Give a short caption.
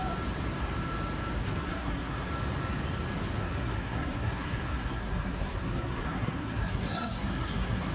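Steady outdoor city traffic noise: an even, low rumble with a faint steady high tone running through it.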